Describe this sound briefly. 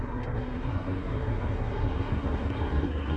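Diesel locomotive pulling a train away under load.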